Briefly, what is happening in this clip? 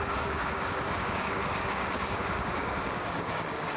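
Onewheel GT in motion, heard from a microphone inside its rail: steady rolling noise from the tyre over dry grass and pavement, with a faint hub-motor whine that drifts slightly in pitch.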